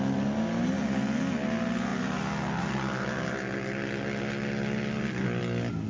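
Two sport ATV engines running at full throttle side by side in a drag race, their pitch rising and stepping as they shift up through the gears. The sound cuts off abruptly about five and a half seconds in.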